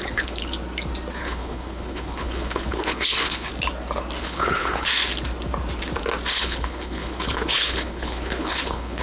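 Biting into and chewing a piece of corn on the cob coated in Cajun butter sauce, close to the microphone. Short crunching bites start about three seconds in and recur every second or so.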